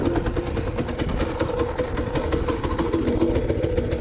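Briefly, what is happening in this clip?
A few knocks.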